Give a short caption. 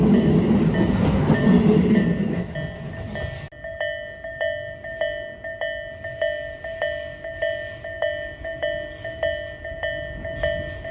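A Kameido Line commuter train passing on the tracks.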